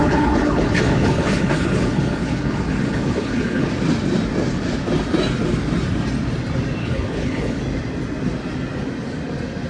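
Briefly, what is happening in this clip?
A double-stack intermodal freight train's well cars rolling through a grade crossing, heard from inside a car: a steady rumble and clatter of wheels over the rails.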